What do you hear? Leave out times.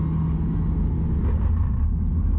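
Bobcat T770 skid steer's diesel engine running steadily under load, heard from inside the cab.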